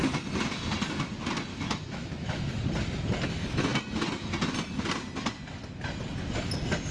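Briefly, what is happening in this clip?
Freight train of covered hopper cars rolling past: a loud, steady rumble with wheels clicking and clacking over rail joints.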